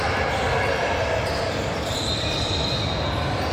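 Basketball bouncing on a gym's hardwood court amid the steady din of a game in a large hall, with a brief high-pitched squeak about two seconds in.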